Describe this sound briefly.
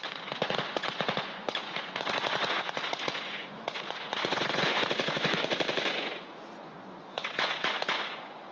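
Rapid automatic gunfire from soldiers' rifles, many shots in long bursts with short pauses between them.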